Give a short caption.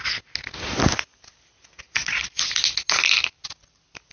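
Small mystery-package wrapper being torn open by hand.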